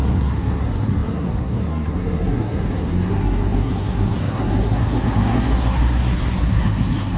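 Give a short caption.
Road traffic: motor vehicle engines running and passing at a junction.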